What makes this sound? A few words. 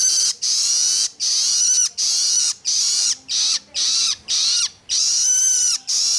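shrike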